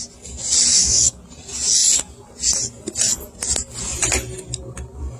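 Wire-bristle grooming brush raking through a cat's fur in about six quick scratchy strokes, with a couple of sharp clicks partway through.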